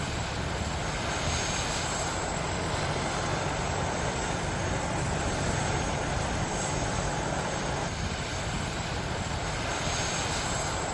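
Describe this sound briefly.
Helicopter flying overhead: its engine and rotors make a steady rushing noise with a thin high whine on top.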